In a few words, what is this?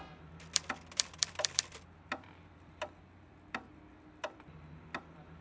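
ticking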